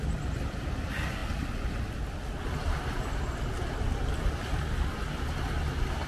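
Steady low rumble under an even wash of outdoor noise, with a brief hiss about half a second in.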